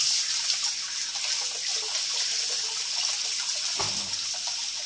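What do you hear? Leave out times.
Tap water running into a washbasin, a steady hiss, with irregular splashing as hands rinse a kitten under the stream.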